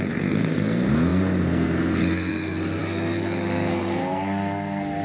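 Engine of a 168-inch Aero Works Carbon Cub radio-controlled plane throttling up for its takeoff roll: the pitch rises about a second in, holds steady, then climbs again near the end as the plane lifts off.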